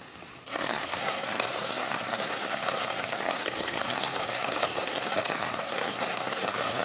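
Heavy rain falling steadily on a pond's surface, an even hiss with faint patter. It grows abruptly louder about half a second in.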